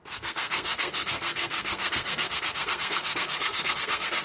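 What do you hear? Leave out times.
Steel masonry trowel blade being sanded by hand with sandpaper to take off rust, with rapid back-and-forth rasping strokes.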